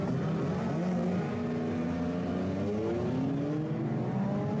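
A pack of small stock cars with engines up to 1800 cc accelerating away from a standing race start. Several engines run at once, their pitch climbing over one another from about two seconds in.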